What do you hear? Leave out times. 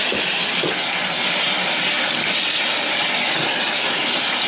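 Kitchen faucet running steadily into a stainless steel sink, the water draining freely through a drain just cleared of a clog.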